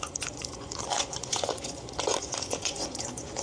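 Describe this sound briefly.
A person chewing and biting food right at the microphone: a dense, irregular run of sharp crunchy and wet mouth clicks throughout.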